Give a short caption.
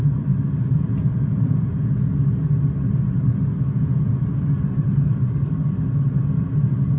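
Steady low rumble of simulated airliner engine and airflow noise in an Airbus A320 flight simulator cockpit during a descent, even in level throughout.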